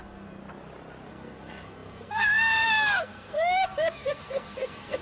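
A woman's loud, high scream, held for nearly a second and then dropping away. A shorter falling cry follows, then a run of quick, fading yelps.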